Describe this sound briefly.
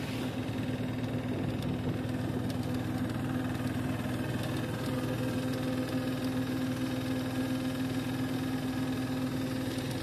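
Engine of a tempo, a three-wheeled passenger auto-rickshaw, running steadily as it drives along, heard from inside the vehicle with a loud, even hum.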